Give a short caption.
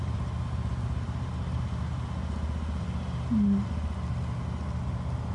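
Steady low mechanical hum of a motor or engine running.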